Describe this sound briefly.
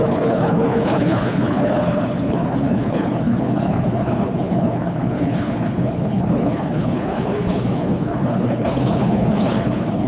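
Ice rink ambience during a stoppage in play: a steady drone with indistinct voices of spectators and players echoing in the large arena, and occasional short knocks.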